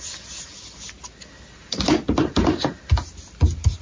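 Stampin' Up blending brush working ink onto cardstock. It is faint at first, then from about one and a half seconds in comes a quick run of soft dabbing taps and scrubbing brush strokes.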